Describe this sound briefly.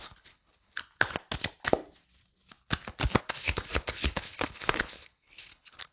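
A deck of oracle cards being shuffled by hand.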